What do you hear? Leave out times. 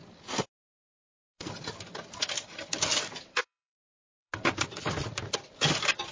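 Clicks, scrapes and knocks of hand work on a Suburban NT-34SP RV furnace blower: a screwdriver turning screws into the metal motor base and the blower housing being handled. The sounds come in three short bursts, each cutting off suddenly.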